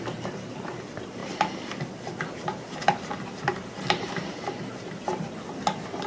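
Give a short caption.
Allen key unscrewing the pistol-grip screw of an AK-pattern rifle.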